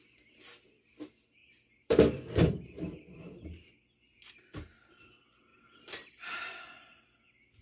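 Dishes being washed by hand in a kitchen sink: a loud burst of clanking about two seconds in, a single knock near five seconds, and another shorter rattle of dishes around six seconds.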